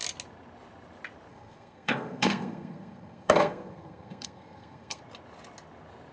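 Metal air-filter housing being worked loose and pulled off an SU HS6 carburetor. Scraping near the start, a knock about two seconds in, a louder, sharp knock about a second later, then a few light clicks.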